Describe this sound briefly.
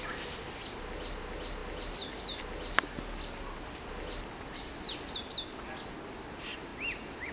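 Outdoor ambience.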